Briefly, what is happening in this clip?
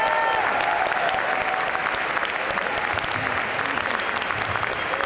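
A large audience applauding, a dense patter of many hands clapping.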